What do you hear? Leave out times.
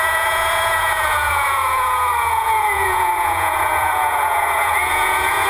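Onboard sound of the STUBA Green Team SGT FE11 electric Formula Student car driving a lap.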